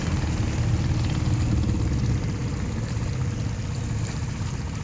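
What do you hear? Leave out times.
Distant fibreglass speedboat's engine droning steadily out at sea, under low wind rumble on the microphone and lapping water.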